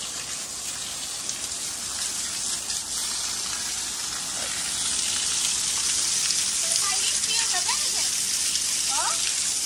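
Steady rush of running water, gushing and splashing, with faint voices near the end.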